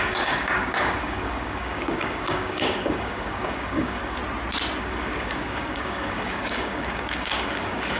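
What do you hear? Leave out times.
Scattered small clinks and rattles as a stainless-steel manual coffee grinder is handled and its hopper filled with coffee beans.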